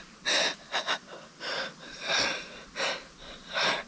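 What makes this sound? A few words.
breathing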